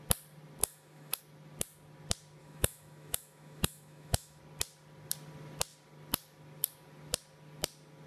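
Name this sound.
laser machine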